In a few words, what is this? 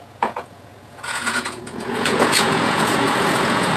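air fryer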